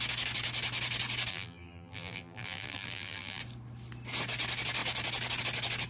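Coarse side of a nail buffing block rubbed quickly back and forth over a hardened acrylic nail, a fast scratchy rasping in three bouts with short pauses between, smoothing the filed surface.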